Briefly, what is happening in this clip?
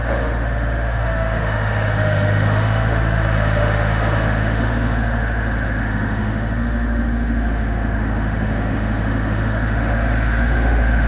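John Deere 4300 compact tractor's three-cylinder diesel engine running steadily, heard first close up at the back of the tractor.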